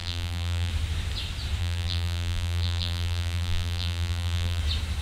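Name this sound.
bird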